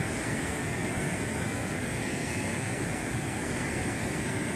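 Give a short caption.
Floodwater pouring through the open spillway gates of a large concrete dam and crashing down the spillway: a steady, unbroken rush of water.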